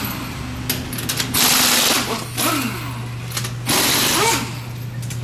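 A ratchet wrench rattling in short bursts about every two seconds as bolts are undone to remove a throttle body. A low steady hum runs underneath from about two seconds in.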